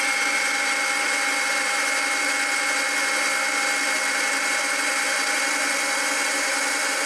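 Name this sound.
electric pump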